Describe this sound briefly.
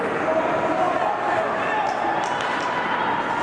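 Hockey spectators shouting and calling out continuously, many voices overlapping, with occasional knocks of puck and sticks against the boards.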